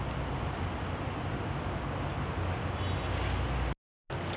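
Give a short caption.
Riverside ambience on the Seine: an even wash of water, wind and distant city noise.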